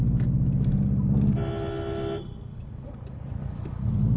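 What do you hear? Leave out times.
A car engine accelerates, its pitch rising slowly.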